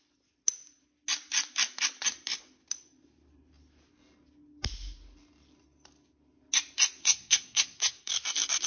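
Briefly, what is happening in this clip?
An abrader stone rubbed back and forth along the edge of a heat-treated Flint River chert biface, grinding the edge to prepare striking platforms.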